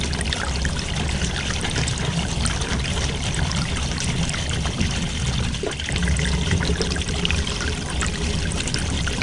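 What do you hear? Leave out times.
Steady rushing noise with a low hum beneath it and faint scattered ticks.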